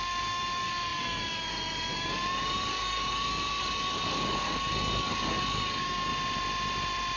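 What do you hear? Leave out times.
MJX F45 RC helicopter's electric motor and rotor whining, recorded from a camera strapped to its frame.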